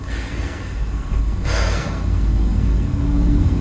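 A man breathing audibly: a faint breath near the start and a louder intake of breath about two seconds in, over a low steady hum.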